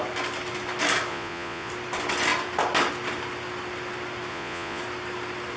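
Metal handling clatter: vise-grip locking pliers are unclamped from a tin-can stove and set down on the bench, with a few short rattles and two sharp clicks about two and a half seconds in. A faint steady hum runs underneath.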